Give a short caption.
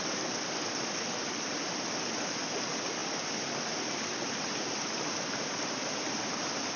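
Small rocky mountain stream running steadily over rocks and little cascades, an even rushing of water with no change.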